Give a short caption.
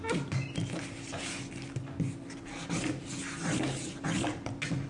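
Plastic felt-tip markers handled on paper over a table: irregular light clicks, taps and brief rubbing as a capuchin monkey grabs at and mouths a marker. A faint steady low hum runs underneath.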